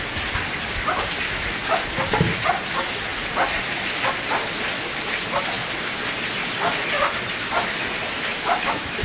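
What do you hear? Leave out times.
Steady rain hissing, with scattered light ticks through it.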